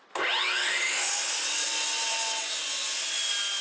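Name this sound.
power saw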